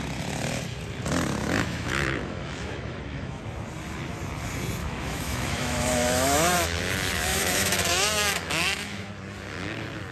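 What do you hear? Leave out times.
Motocross dirt bikes racing on the track, heard from a distance. Their engines rev up and fall back as the riders work through the sections.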